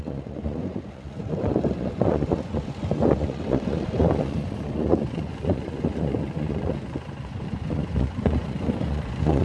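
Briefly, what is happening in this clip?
Tractor diesel engine running under load while pulling a plough through the soil, with a Ford 6410 working the field in the later part.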